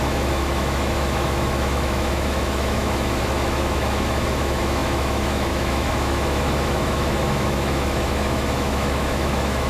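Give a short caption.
Cessna 172's piston engine and propeller running as a steady, even drone on final approach.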